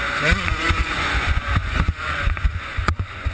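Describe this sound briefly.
Yamaha YZ125 two-stroke single-cylinder engine being ridden hard, its revs climbing and dropping back again and again. Heavy wind buffeting on the camera microphone underneath.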